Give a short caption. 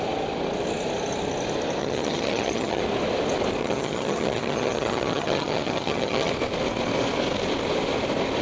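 Go-kart's motor running hard through the laps, its pitch rising and falling with the throttle and corners.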